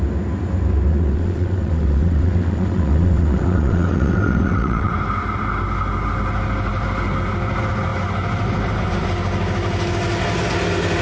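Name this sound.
freight train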